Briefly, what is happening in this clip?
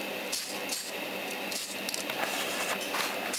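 A spray booth's extractor fan runs with a steady drone, under repeated short bursts of aerosol spray and handling clicks from a Tamiya TS-38 gun metal spray can painting plastic model parts.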